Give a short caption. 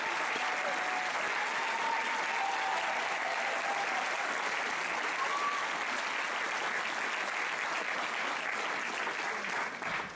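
Theatre audience applauding steadily.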